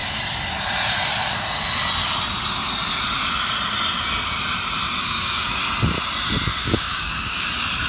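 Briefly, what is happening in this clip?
Embraer Phenom 300 business jet taxiing down the runway. Its twin turbofan engines give a steady whine, with high tones that drift slowly in pitch.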